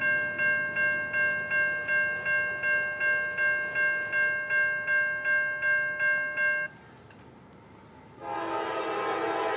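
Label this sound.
crossing bell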